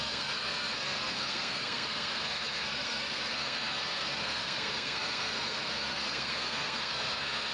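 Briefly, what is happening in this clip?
Sawmill band saw running and ripping a teak log into planks: a steady hiss.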